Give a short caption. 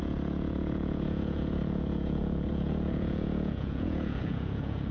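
Husqvarna FC350's single-cylinder four-stroke engine heard from on board, revving up and down with the throttle as it is ridden.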